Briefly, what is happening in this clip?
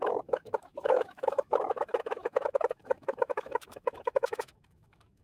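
Bolts of a steel under-engine cover being fastened with hand tools.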